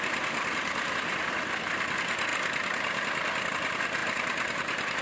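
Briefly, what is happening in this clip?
John Deere 620 two-cylinder tractor engine running steadily under load as the tractor pulls down the track.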